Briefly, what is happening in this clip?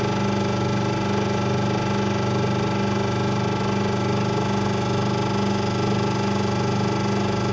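Compression testing machine running with a steady mechanical hum as it loads an upright wooden block parallel to the grain; no cracking of the wood is heard.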